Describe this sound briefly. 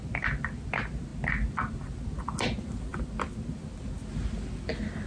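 Fingers and long nails tapping and handling a small lidded cosmetic jar: sparse light clicks and taps.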